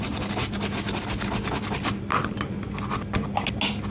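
Small brush scrubbing a circuit board to clean off corrosion: a rapid, continuous scratching of bristles on the board, with one sharp click a little past halfway and a few lighter ticks after it.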